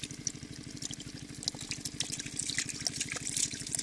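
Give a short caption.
Water trickling and splashing steadily, with many small drips and ticks over a steady low hum.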